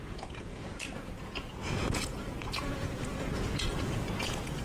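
A person chewing a mouthful of fried fish and rice, with a few sharp clicks scattered over the chewing.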